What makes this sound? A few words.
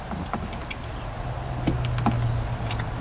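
test leads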